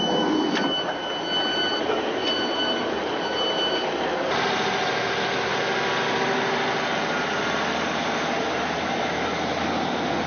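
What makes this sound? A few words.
diesel train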